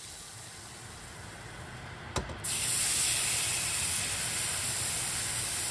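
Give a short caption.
Cube steaks sizzling as they pan-fry in oil.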